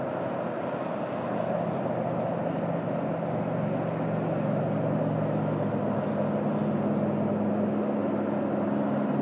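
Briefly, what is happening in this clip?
Steady drone of a distant engine.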